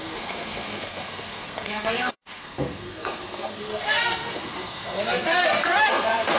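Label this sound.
players shouting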